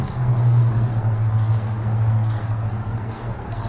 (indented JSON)
{
  "title": "Park Road - Under the Bridge",
  "date": "2022-01-23 13:00:00",
  "description": "Recorded with a zoom h4n",
  "latitude": "41.67",
  "longitude": "-91.53",
  "altitude": "195",
  "timezone": "America/Chicago"
}